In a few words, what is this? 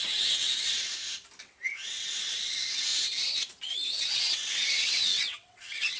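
bird of prey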